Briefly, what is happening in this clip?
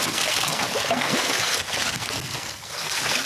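Sea water rushing and splashing against the side of a boat hull.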